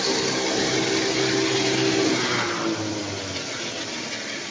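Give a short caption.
Chaff cutter running and chopping dry stalks.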